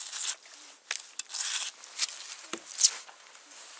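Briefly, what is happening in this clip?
Gloved hands scraping and rubbing rust and muck off a search magnet, in irregular rustling bursts.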